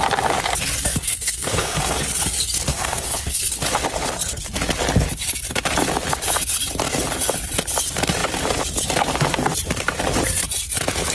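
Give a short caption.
Dyed gym chalk blocks crushed and crumbled by gloved hands into soft powder: a dense, continuous run of dry crunching and crumbling, played back at double speed.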